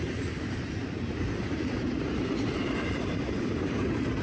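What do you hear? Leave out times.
Freight locomotive air horn sounding three blasts, from NS 8098, a GE ES44AC.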